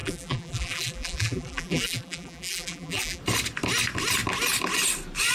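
Screwdriver backing screws out of a plastic hot glue gun housing: a run of small irregular clicks and scrapes, then a steady high squeak starting near the end.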